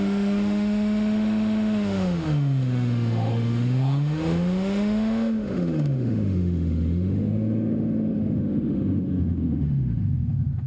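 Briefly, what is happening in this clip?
A Mercury Sable wagon's engine revving hard over and over during a front-wheel-drive burnout on gravel, the pitch climbing and dropping again and again while the front tire spins.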